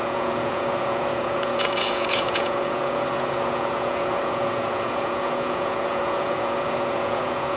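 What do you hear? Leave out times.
Steady background hiss with a low electrical-sounding hum.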